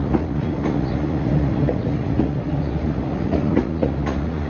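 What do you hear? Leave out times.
Train cars rolling along the track, the wheels clicking over rail joints in a long run of sharp knocks over a steady rumble.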